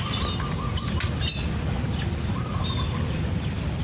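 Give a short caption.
Insects droning steadily at a high pitch, the drone stepping up and down in loudness.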